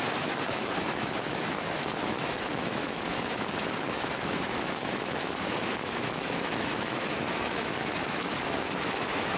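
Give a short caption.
Heavy rain pouring down, a dense, even hiss that stays steady throughout.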